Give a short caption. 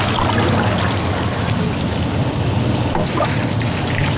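Water trickling steadily.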